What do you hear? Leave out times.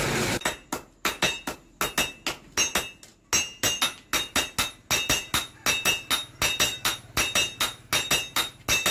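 Blacksmiths' hammers striking a red-hot blade on an anvil.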